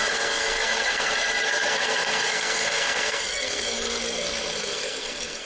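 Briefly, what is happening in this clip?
Harbor Freight 1x30 belt grinder, converted to a variable-speed DC motor, running with a steel bowl gouge held against the belt to sharpen it: a steady grinding hiss over the motor's hum.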